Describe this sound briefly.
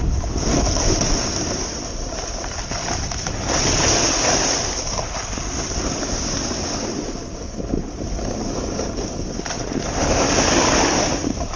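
Snowboard sliding down a groomed piste, its edges scraping over the snow in swells with each turn. Wind rushes over the helmet-mounted microphone.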